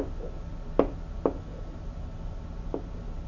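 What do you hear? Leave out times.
Stylus tapping on a tablet screen during handwriting: about five short taps spread out, over a low steady hum.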